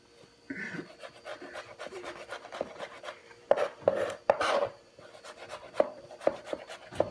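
Cleaver chopping fine leaf thyme on a cutting board: a quick run of light blade taps, with louder knocks in the second half.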